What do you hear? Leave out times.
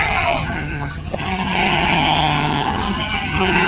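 Several goats bleating repeatedly, their wavering calls overlapping one another.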